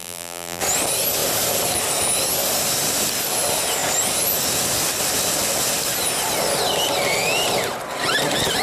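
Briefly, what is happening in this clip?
Running noise of a 1969 MGB on the move, a steady rush of engine, tyre and wind noise, with a thin whine sliding up and down in pitch several times.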